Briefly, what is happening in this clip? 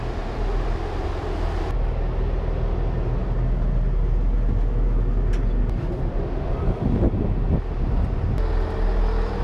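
Steady low rumble of passenger trains standing at station platforms, changing abruptly a couple of times.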